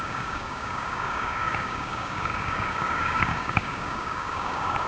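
Muffled, steady hum from a camera sealed in a waterproof case, with a few light clicks from handling, two of them close together a little past halfway.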